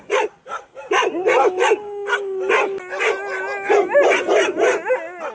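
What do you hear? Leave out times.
An Alaskan Malamute singing: long drawn-out howling calls that bend in pitch, several times, over a crowd of dogs barking and yipping.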